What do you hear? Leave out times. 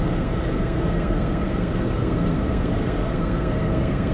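Helicopter in flight, heard from on board: a loud, steady din of engine and rotor with a steady high whine over it.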